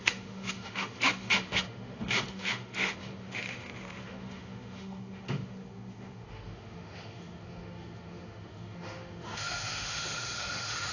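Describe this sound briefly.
A knife makes sharp clicks and scrapes while gutting garfish on a cutting board, over a steady low hum.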